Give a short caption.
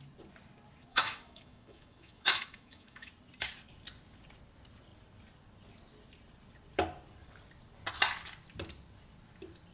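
A spoon clinking and scraping against a stainless steel bowl at irregular intervals while tossing raw fish pieces in a wet spice marinade, with soft wet squelches between the clinks.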